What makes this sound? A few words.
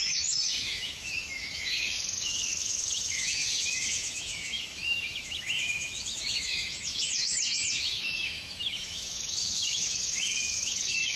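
birds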